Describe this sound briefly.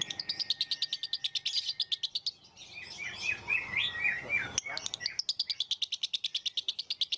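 Fischer's lovebird singing a fast, evenly paced chattering trill in two long runs.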